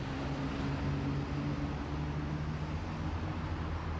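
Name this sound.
traffic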